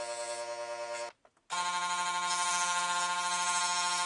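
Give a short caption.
Benchtop scroll saw running, its reciprocating blade cutting through thin wood with a steady hum.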